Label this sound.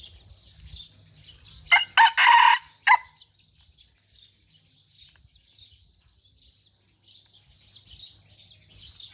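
rooster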